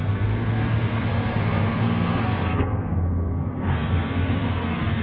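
Class 150 Sprinter diesel multiple unit approaching slowly along the platform. Its diesel engines give a steady low hum under a broad rushing noise.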